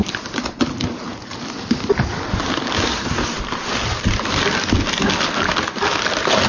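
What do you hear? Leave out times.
Packing material crinkling and rustling as a parts box is unpacked, with scattered knocks.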